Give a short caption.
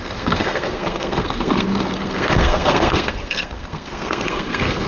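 Off-road wheelchair on 20-inch fat-bike tyres rolling over a rough forest dirt trail: tyre rumble and rattling of the frame and front drive unit, with several sharp knocks as it goes over bumps.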